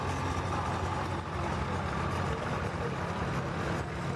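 Allis-Chalmers tractor engine running steadily as it passes close by towing a loaded passenger wagon, with other antique tractor engines running behind it.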